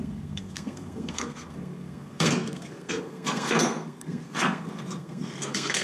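Metal hardware clicking and knocking: a steel nut, washers and bolt being handled against a steel rock-slider bracket on a chassis rail, several separate clinks over a few seconds, the loudest knock near the end.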